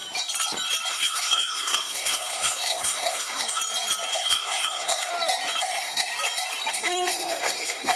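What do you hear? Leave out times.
Many cowbells clanging and jangling without a break, worn by people in straw costumes moving along the street.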